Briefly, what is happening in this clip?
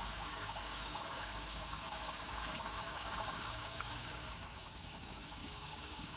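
Cicadas droning steadily as a high-pitched hiss.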